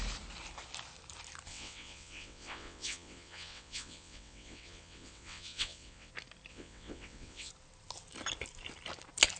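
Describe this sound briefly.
Close-miked chewing of a mouthful of green-sauce noodles and fried jack mackerel: wet mouth clicks and small crunches throughout.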